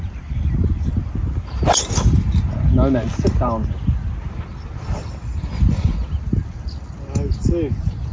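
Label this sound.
golf club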